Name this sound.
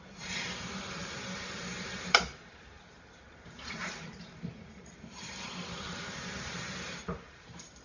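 water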